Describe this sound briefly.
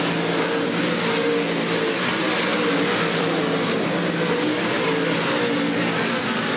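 Race car engines running hard on a dirt oval, a continuous loud engine noise from several cars circling the track. The engine note rises and falls as cars come past.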